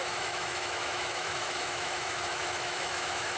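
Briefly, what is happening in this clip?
Self-propelled corn harvester running steadily in the field, its engine and header machinery droning without a break as it takes in and chops cornstalks.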